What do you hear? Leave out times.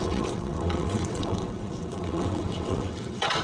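Small knife cutting raw pork shoulder butt away from the bone, with soft wet squishing as the meat is pulled and handled, over a steady low hum.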